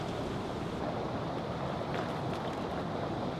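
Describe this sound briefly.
Water rushing and churning steadily below a dam.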